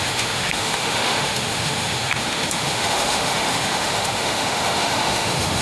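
Heavy storm rain beating steadily on a closed window, with a few sharp taps of drops striking the glass, the loudest about two seconds in.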